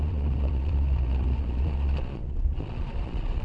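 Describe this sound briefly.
Car driving on a wet road in rain, heard from inside the cabin: a steady low rumble of engine and tyres on wet tarmac with rain on the car.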